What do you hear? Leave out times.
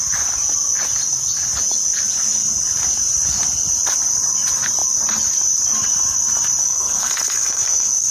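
Steady, high-pitched chorus of insects droning without a break.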